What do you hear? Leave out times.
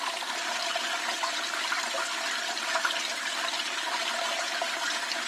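Thin stream of water pouring steadily from a metal pipe spout and splashing into a shallow pool on stone paving, a constant, unbroken splashing rush.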